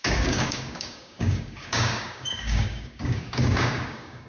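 Handling noise on a phone's microphone: several thumps and rubbing rumbles right at the microphone, with a few sharp taps.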